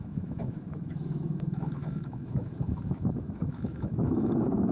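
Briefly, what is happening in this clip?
CV-22 Osprey tiltrotor droning in flight overhead.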